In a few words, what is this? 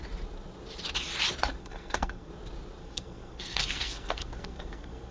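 book pages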